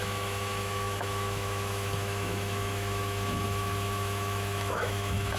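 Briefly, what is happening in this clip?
Steady electrical mains hum from a powered-up Rock-Ola Rhapsody 160 jukebox with no record playing, with a few light clicks.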